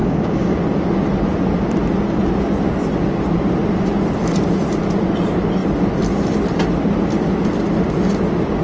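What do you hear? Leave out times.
Steady engine hum and rumble inside the cabin of an Airbus A320 taxiing after landing.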